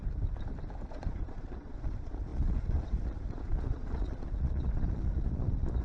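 Mountain bike ridden fast over a bumpy grassy trail: a continuous low rumble of tyres and rushing air, with dense, irregular knocks and rattles as the bike bounces over the ground.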